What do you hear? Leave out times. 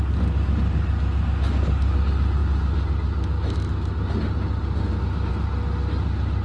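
Diesel locomotive running.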